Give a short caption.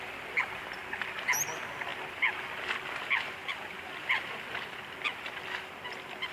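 Waterbirds calling.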